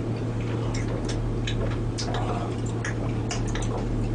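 Scattered, irregular light clicks and crackles from a plastic water bottle flexing as it is tipped up and drunk from, over a steady low hum.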